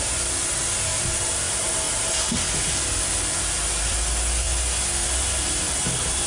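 Steady hiss of background room noise, with one soft tap about two and a half seconds in.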